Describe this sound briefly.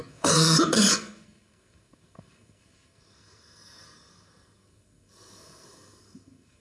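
A man coughing.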